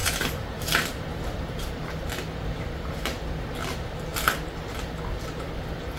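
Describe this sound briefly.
Jindo-mix dog chewing a chicken-foot treat: irregular crunches and clicks.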